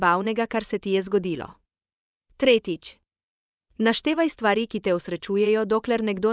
Speech > Solo speech
2. VESELJE - Igriva naloga
women, speech, questions, emotions, cards, happiness. The sounds were created using the WooTechy VoxDo app, where we converted the text with questions into an audio recording.
happiness, questions, cards, women, emotions, speech